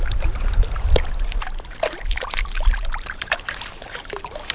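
Water splashing and trickling in quick, irregular splashes: a hooked Arctic grayling thrashing at the lake surface as it is played in. The splashing fades toward the end.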